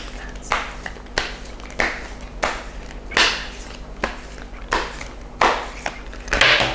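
A tarot deck being shuffled by hand: a steady run of crisp card slaps, about three every two seconds, some with a short papery rustle. The loudest, longest rustle comes near the end, and the shuffling then stops about a second before the end.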